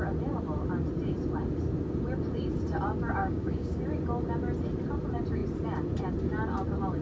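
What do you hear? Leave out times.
Steady cabin noise of an Airbus A319-132 climbing out, heard from a window seat by the wing: its IAE V2500 turbofans and the airflow make a dense, even low rumble. Indistinct passenger chatter runs over it.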